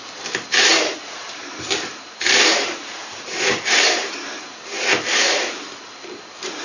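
Large kitchen knife slicing crosswise through an onion half on a cutting board to dice it: about five separate crunching cuts, roughly one a second.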